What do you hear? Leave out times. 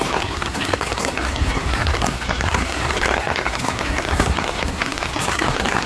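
Heavy, steady rain falling on pavement and parked cars, a continuous hiss full of fine drop ticks.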